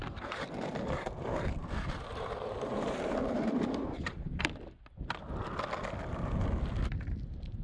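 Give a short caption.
Skateboard wheels rolling on a concrete bowl.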